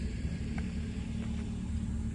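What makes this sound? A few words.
car engine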